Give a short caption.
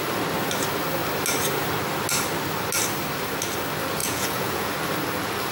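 Kitchen knife clicking against a ceramic plate as it slices a rolled omelette into strips: about eight sharp, short clicks at uneven intervals.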